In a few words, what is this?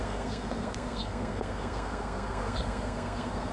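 bees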